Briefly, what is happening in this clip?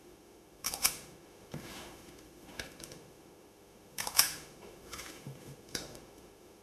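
Metal squeeze-handle kitchen scoop working chicken filling out of a glass bowl.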